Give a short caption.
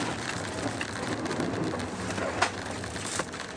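Van tyres crunching and hissing through snow as the van slides round in a handbrake spin, with a few sharp knocks.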